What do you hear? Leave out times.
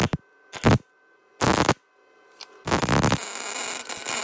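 MIG welder arc crackling while welding onto a broken exhaust manifold stud in the cylinder head, done so the snapped stud can be backed out.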